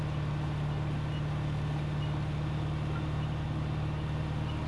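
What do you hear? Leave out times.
Caterpillar 3208 turbocharged V8 diesel of a White 4-225 tractor running steadily under load while pulling a disc harrow.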